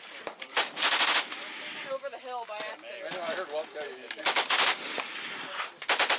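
Bipod-mounted machine gun firing on full auto in three short bursts of rapid shots: the longest about a second in, then two shorter ones near the end.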